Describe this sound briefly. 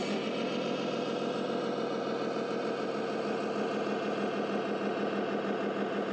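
Diesel engine sound of an RC model Kirovets K-700 tractor running steadily under a light load.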